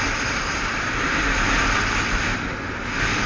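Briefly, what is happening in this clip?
Motorcycle cruising at speed on a dual carriageway.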